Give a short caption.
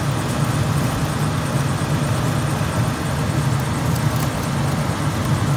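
Rooftop air-conditioning unit running with a steady low mechanical hum, broken by a couple of sharp ticks.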